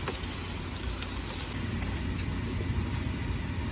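Steady low cabin rumble inside a Boeing 737-800 parked at the gate, with a faint click about a third of a second in.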